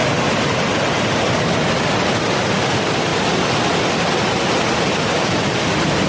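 Steady rush of Bond Falls, a wide waterfall cascading over rock ledges into a shallow, rocky river.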